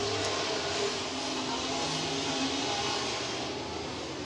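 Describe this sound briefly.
Several dirt-track super truck engines running together as the field laps the oval, heard from a distance as a steady mix of engine notes that shift slightly in pitch.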